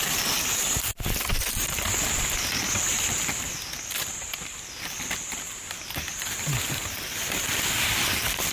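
A continuous high insect trill that dips in pitch about once a second, over rustling and scraping of hands in dry dirt, gravel and twigs while a trap is set. A sudden break about a second in is followed by a louder rush of noise that fades away.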